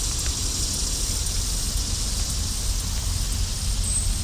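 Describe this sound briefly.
Outdoor ambience of wind buffeting the microphone: a steady low rumble under an even high hiss.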